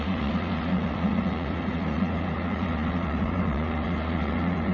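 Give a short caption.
A farm tractor towing a sugar cane haulout bin passes with a rushing engine and tyre noise. After a cut, a narrow-gauge sugar cane railway diesel locomotive hauling a rake of cane bins runs with a steady low engine note that slowly grows louder as it approaches.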